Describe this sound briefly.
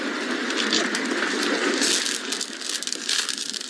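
Chanterelle mushrooms sizzling and crackling as they fry in a pan.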